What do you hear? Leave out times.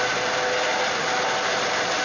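Airbus (Eurocopter) AS365 Dauphin twin-turbine helicopter flying low overhead and hovering. The sound is a steady rotor and turbine noise with a high, continuous whine over it.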